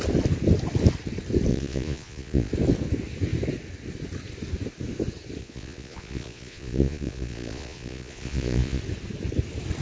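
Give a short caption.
Wind buffeting the microphone in gusts, a rumble that swells and eases.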